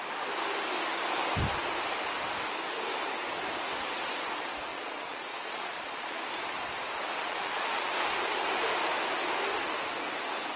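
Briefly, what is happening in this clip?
Hurricane wind gusting through palm trees and shrubs and buffeting the microphone, a steady rushing that swells and eases.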